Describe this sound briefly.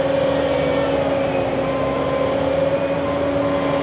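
Bobcat T770 compact track loader's diesel engine running steadily under load, with a constant whine held at one pitch.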